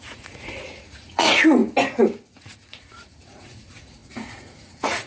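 A man coughing: a loud cluster of two or three coughs about a second in, and one more short burst near the end.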